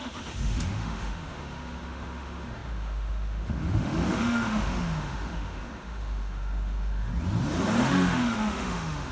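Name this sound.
car engine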